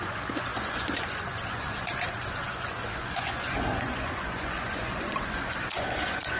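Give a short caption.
A knife blade clicking and tapping against the shell of a large freshwater mussel as it is pried open: about half a dozen sharp, scattered clicks.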